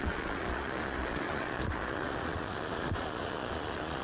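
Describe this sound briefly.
A valley-stream waterfall rushing steadily over rocks into a pool, with a few low thumps.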